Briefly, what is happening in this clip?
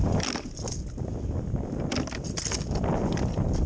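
Wind rumbling on the microphone.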